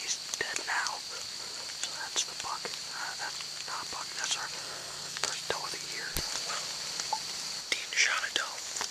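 A man whispering in short stretches over a steady high-pitched hiss, with one sharp click about six seconds in.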